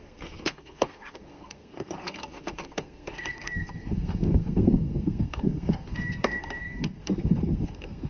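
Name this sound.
computer parts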